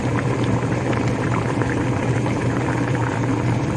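A pot of pork kimchi stew boiling steadily in an open stainless-steel pot, with a low steady hum underneath.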